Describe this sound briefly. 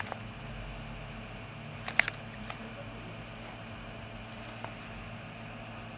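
Small plastic Kinder Surprise toy pieces clicking and rattling as they are handled and fitted together.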